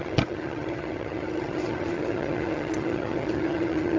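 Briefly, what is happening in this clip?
Steady mechanical hum of a running room appliance such as a fan.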